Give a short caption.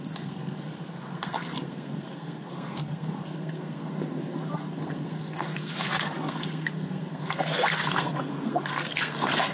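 Shallow muddy water sloshing and trickling around a person wading in it.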